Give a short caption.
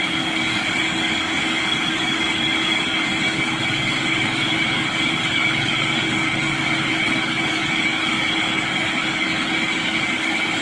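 Tubewell irrigation pump motor running with a steady, even hum, and water gushing from its outlet pipe into a concrete tank.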